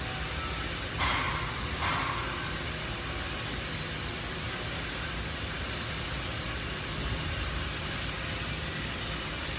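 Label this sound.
angle grinder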